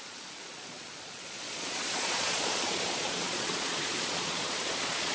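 Stream water rushing and cascading over boulders in a steady hiss, which grows louder about one and a half seconds in and then holds.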